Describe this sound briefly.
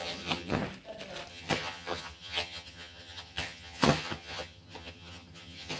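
Bubble-wrap plastic packaging crinkling and crackling in irregular bursts as it is handled and cut open with scissors.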